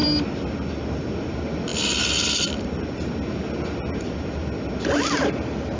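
Stepper motors of a gantry robot whining as its tool head moves, with a harsh rasping burst of just under a second about one and a half seconds in and a brief whine that falls and rises in pitch about four and a half seconds in.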